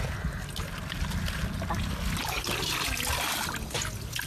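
Water trickling and splashing as clothes are wrung and rinsed by hand in a metal basin of soapy water beside a flowing irrigation channel. About two and a half seconds in comes a louder rush of water as the basin is tipped and emptied.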